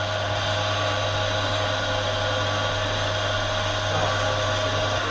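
Electric spiral dough mixer running steadily as its hook kneads sangak bread dough in a steel bowl: a constant motor hum with a faint steady whine above it.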